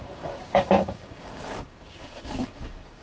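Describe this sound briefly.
Cardboard boxes being handled: an RC car's retail box is pulled out of its cardboard shipping carton, with rustling, scraping and a few knocks.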